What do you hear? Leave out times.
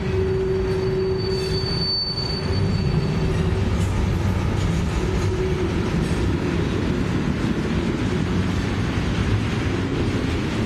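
Freight train cars (boxcars and tank cars) rolling past close by, a steady loud rumble and clatter of steel wheels on rail.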